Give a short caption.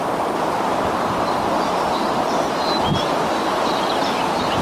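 Steady distant roar of the Class 52 'Western' diesel-hydraulic locomotive D1015, its twin Maybach diesel engines working as it approaches.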